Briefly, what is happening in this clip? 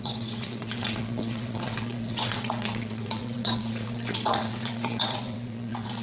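Bare hands mixing chunks of marinated goat meat in a stainless steel bowl: wet squishing with scattered clinks and knocks of bone and meat against the metal.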